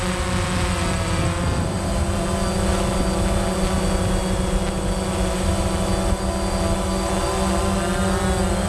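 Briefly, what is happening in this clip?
DJI Phantom quadcopter's motors and propellers, heard from the onboard GoPro in flight. They make a steady whine of several tones that shift in pitch as the throttle changes.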